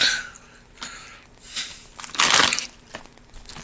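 Short crackles from a bag of Lay's Spicy Crayfish potato chips and the chips in it, with one near the start and a louder one about two and a half seconds in.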